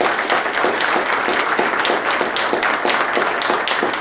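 A small audience applauding: many hands clapping at once, dense and steady.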